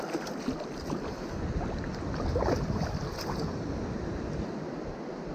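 Water splashing and lapping as a hooked trout thrashes at the surface close in, over the steady wash of the river, with some wind rumble on the microphone.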